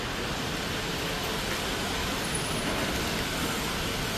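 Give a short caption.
Steady city street traffic noise: an even wash of road vehicles with a low hum underneath.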